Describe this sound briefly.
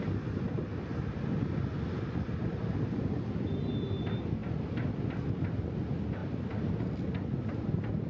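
Passenger train running along the track at a distance, a steady wash of rolling noise mixed with wind, with a couple of short horn toots.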